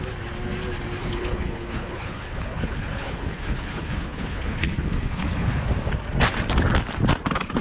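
Wind and road noise while riding a bicycle in traffic, then a bicycle crash about six seconds in: a quick run of loud knocks and clattering as the bike and rider go down onto the pavement.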